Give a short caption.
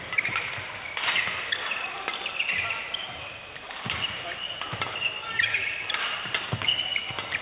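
Badminton doubles rally: rackets strike the shuttlecock in a quick, irregular series of sharp clicks, and shoes squeak in short bursts on the court mat. The sounds are faint.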